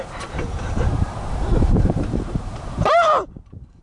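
A brief laugh, then low rumbling wind and handling noise on the microphone of a fast-moving handheld camera, then a loud, short vocal cry about three seconds in that cuts off abruptly.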